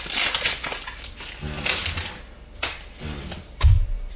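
Pokémon trading cards being handled: a run of quick clicks and rustles as the cards are flicked and slid, then a few single clicks and a soft thump near the end.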